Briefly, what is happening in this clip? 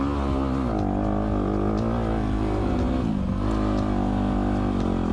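Honda CRF250RX's 250 cc single-cylinder four-stroke engine running under way on a dirt trail, its pitch rising and falling as the throttle is worked.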